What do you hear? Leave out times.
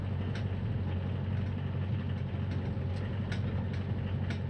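Cab interior of a Commer BB 15 cwt diesel truck driving over rough ground: a steady diesel engine drone under frequent sharp rattles and knocks from the body jolting.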